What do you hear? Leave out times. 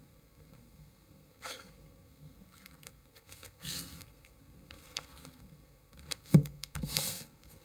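Handling noises from a small cardboard firework cake being turned over in the hand: scattered faint rubs and clicks.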